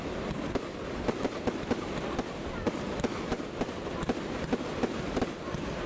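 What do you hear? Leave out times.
Aerial fireworks display in a dense, continuous barrage.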